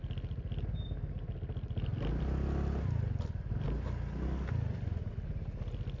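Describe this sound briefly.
Honda PCX scooter's single-cylinder engine running under way.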